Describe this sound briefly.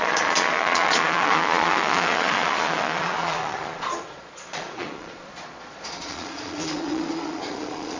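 A steady wash of outdoor traffic noise with a few clicks.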